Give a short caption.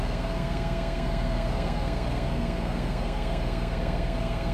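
Steady running of a fire-fighting pump engine.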